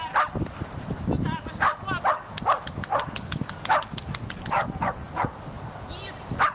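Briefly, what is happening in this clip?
A dog barking over and over, in quick runs of short, sharp barks with brief gaps between them.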